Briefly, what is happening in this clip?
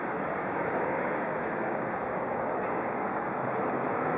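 Steady, even road traffic noise with no distinct events.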